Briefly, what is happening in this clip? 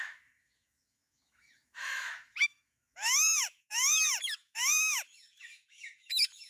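Female Alexandrine parakeet calling.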